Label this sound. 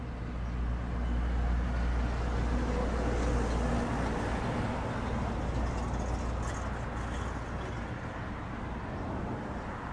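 background noise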